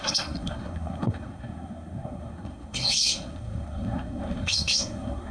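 Caged lovebirds giving short, high-pitched chirps: a burst at the start, another about three seconds in and a double call near five seconds. A single sharp click sounds about a second in.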